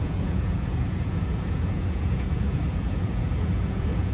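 Airliner cabin noise: a steady low rumble of the aircraft's engines and air systems heard through the fuselage.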